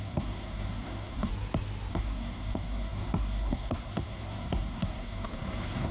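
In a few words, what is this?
stylus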